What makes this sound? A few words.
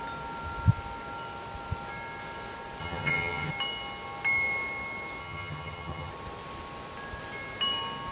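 wind chime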